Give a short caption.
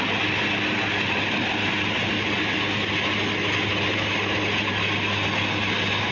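Engine of a rice-cutting machine running steadily at close range: a loud, even drone with a low hum.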